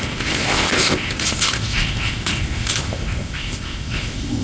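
A few sharp knocks of a machete chopping into a young green coconut.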